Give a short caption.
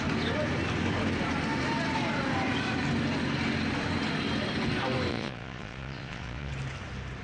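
City street ambience: people's voices mixed with passing traffic and a steady low engine hum.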